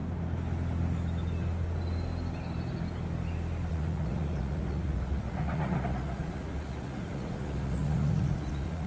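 Distant steam locomotive working a passenger train across open country: a low, steady sound, with faint bird chirps above it.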